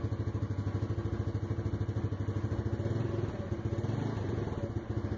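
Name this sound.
scooter engine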